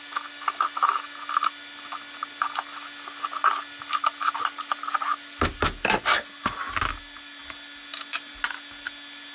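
Small hand tool scraping and clicking against a Kydex holster shell as its holes are cleaned out, followed a little over halfway through by a cluster of louder knocks and clatter as the shell is handled. A steady low hum runs underneath.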